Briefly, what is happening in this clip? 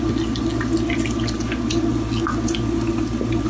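A corgi puppy licking and mouthing at food, scattered small wet clicks and smacks over a steady low hum.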